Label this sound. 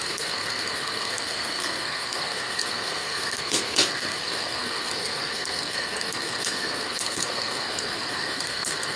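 insects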